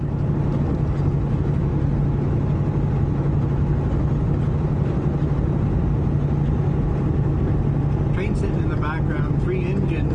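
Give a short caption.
Semi truck's engine and road noise droning steadily inside the cab, with a constant low hum.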